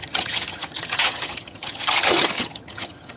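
Rustling and crinkling of trading cards and plastic packaging being handled. It is loudest about a second and a half and two seconds in, then dies down to faint handling noise near the end.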